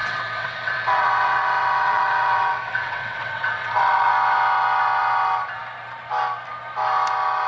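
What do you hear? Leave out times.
A model diesel locomotive's sound-decoder horn sounding the grade-crossing signal: two long blasts, a short one and a final long one, over the locomotive's steady running sound.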